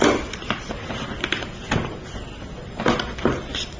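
Handling noise: a few light clicks and taps as a small glass nail polish bottle is pulled out of its cardboard tray insert, the loudest just after the start.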